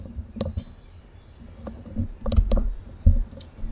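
Irregular clicks and light knocks, about ten of them spread across a few seconds, some with a soft low thump.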